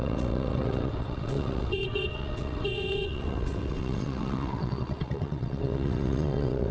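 Bajaj Pulsar RS 200 motorcycle's single-cylinder engine running under way, with wind and traffic noise. A vehicle horn gives two short beeps about one and a half seconds in, then one slightly longer honk a second later.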